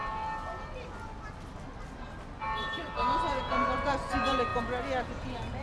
This mall is located next to the Parque de la Reserva de Lima, which has a history Reserve in honor of the reserve troops that participated during the War of the Pacific in the defense of the city of Lima. At the present time, the circuitomagico de las aguas, an icon of the city of Lima and symbol of the recovery of Lima's public spaces, operates. The integration mall also borders the national stadium of Peru, and with a church, a mall that is full of culinary mixtures for the delight of its public.